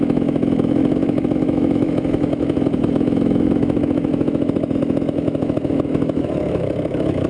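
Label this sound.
dirt bike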